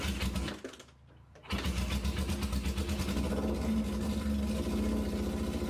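Motorcycle engine running with an even, rapid beat for about a second, dropping away briefly, then firing up again about one and a half seconds in and running steadily.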